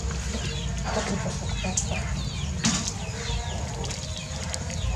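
Chopped garlic frying in a little hot oil in a wok, a steady soft sizzle, with a couple of sharp pops about two and three seconds in. Chickens or other birds call in the background throughout, in short chirping notes.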